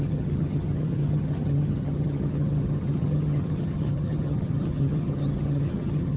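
Steady cabin noise inside an Airbus A321-200 climbing out after takeoff: the jet engines and the rush of air over the fuselage make a dense, even rumble weighted to the low end. A faint steady hum sits above it.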